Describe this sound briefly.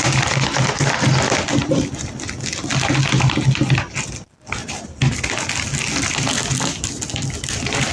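A cloth wiping marker writing off a board covered with a clear plastic sheet.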